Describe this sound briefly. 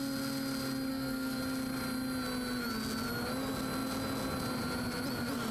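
TBS Discovery quadcopter's brushless motors and propellers whining steadily, loud and close as picked up by its onboard camera.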